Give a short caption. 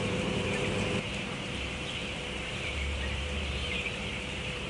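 A large flock of broiler chicks peeping together in a dense, continuous chorus over the steady hum of poultry-house ventilation fans.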